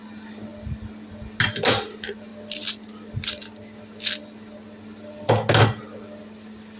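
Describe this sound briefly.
Scattered light taps, clicks and clinks of toasted bread slices being handled and set down on a ceramic plate, and of an electric sandwich grill's lid being shut, over a faint steady hum.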